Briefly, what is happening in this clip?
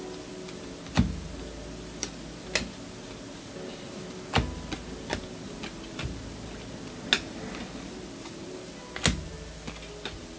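Trading cards being flipped one at a time through a hand-held stack, each card's edge making a short, sharp click or tap. About a dozen of them come at irregular intervals over a faint steady hum.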